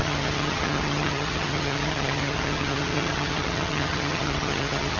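Steady faint hiss and low electrical hum of an old film soundtrack during a pause in the narration, with no other sound.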